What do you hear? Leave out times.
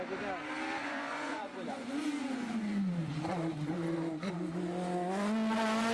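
Osella PA9/90 sports-prototype race car engine revving hard.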